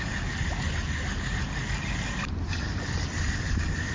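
Low, steady rumble of wind on the camera's microphone with water swishing around legs wading through shallow lagoon water, and one soft knock near the end.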